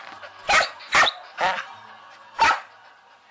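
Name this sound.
dog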